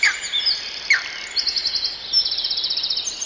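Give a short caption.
Several songbirds singing, with overlapping high, quick phrases and trills.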